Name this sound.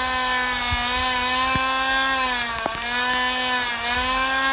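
chainsaw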